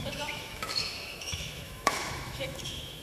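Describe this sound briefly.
A long badminton rally.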